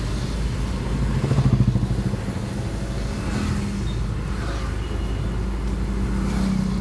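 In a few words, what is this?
vehicle engine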